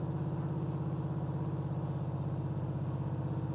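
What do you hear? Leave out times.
Holden VY Commodore SS's 5.7-litre LS1 V8 accelerating.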